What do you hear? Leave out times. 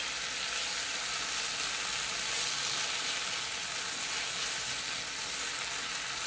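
Chopped tomato and pepper going into hot oil with frying onions in a cast-iron skillet.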